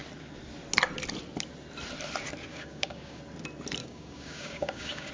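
Cubed raw potatoes being scooped off a wooden cutting board by hand and dropped into a glass bowl of water: scattered light knocks and taps, with soft splashes.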